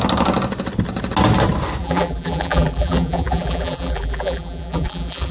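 Dell laptop being set onto its docking station and snapped into place: a run of scattered plastic clicks and knocks. The sharpest comes about three and a half seconds in, with a quick cluster of clicks near the end.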